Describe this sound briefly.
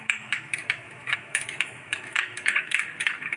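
Spoon stirring a thick tomato sauce in a small glass bowl, knocking and scraping against the glass in a quick, uneven run of clicks.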